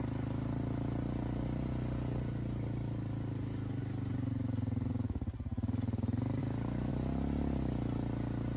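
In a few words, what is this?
quad bike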